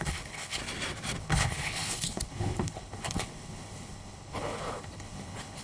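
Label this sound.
paper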